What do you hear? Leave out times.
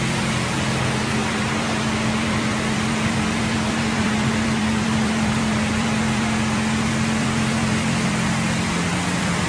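Automatic car wash machine running: a steady, loud hiss of spraying water with a low pump-motor hum underneath that shifts in pitch a few times.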